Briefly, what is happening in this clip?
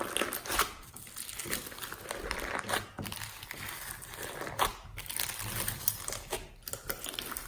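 Hands squeezing and stretching fluffy slime loaded with beads, sequins and glitter in a glass dish: a dense run of small clicks, pops and squishes.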